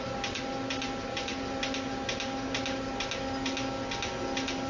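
Large aluminium drum spinning at a steady 102 RPM on temporary bearings, driven by an electric motor: a steady mechanical hum with several held tones, and a sharp tick repeating about twice a second.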